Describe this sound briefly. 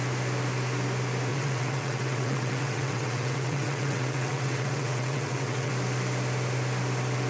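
Belt filter press running.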